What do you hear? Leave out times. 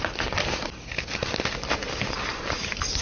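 Hands crushing and crumbling blocks of reformed gym chalk and squeezing the loose powder. It makes a dense, irregular crackling crunch, with several louder crunches scattered through.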